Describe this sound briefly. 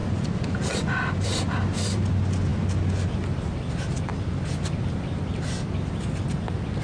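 Kitchen knife cutting through ripe star fruit.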